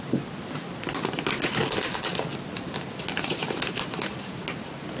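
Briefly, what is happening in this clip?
Thin plastic bag crinkling as it is handled, in uneven clusters of crackles.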